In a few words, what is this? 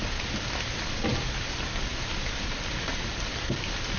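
hiss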